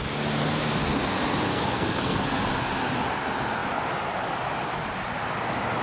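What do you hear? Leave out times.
Road traffic pulling away on a green light and driving past.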